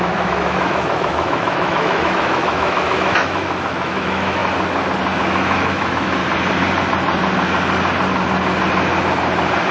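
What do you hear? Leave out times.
Train in motion.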